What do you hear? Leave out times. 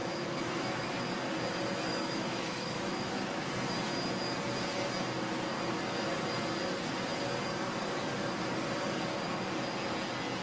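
Multirotor micro aerial vehicle's propellers and motors running steadily in flight inside a penstock tunnel: a constant drone with a few held tones, including a thin high whine.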